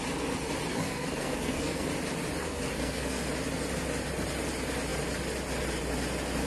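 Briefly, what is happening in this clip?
Wheel loader's diesel engine running steadily under load as it drives with a bucket of crushed stone and raises the bucket.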